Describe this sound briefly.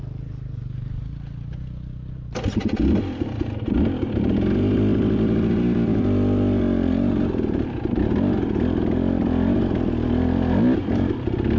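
Dirt bike engine running low and quiet.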